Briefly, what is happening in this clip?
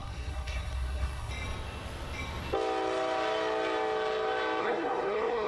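Amtrak California diesel locomotive horn sounding the grade-crossing signal: two long blasts, a short one.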